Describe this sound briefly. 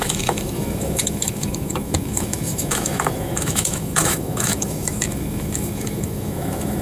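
Small Lego-compatible plastic bricks clicking as they are handled and pressed together.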